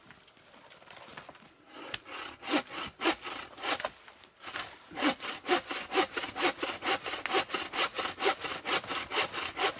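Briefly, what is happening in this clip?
Hand saw cutting through wood in quick, even back-and-forth strokes.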